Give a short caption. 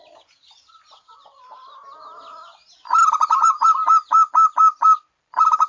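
Zebra dove (perkutut) calling.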